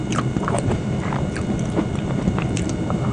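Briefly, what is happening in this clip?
Close-miked chewing with small wet mouth clicks.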